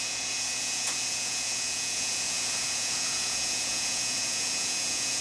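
Miniature Sherline CNC cam grinder running: a steady high-pitched motor whine and hum as the program moves the machine toward its start point, with one faint click about half a second in.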